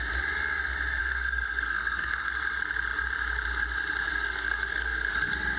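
Yamaha YZF-R1 motorcycle's inline-four engine running steadily at low revs, close up to the onboard camera, with no hard revving.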